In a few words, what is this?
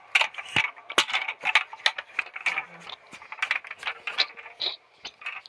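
handling noise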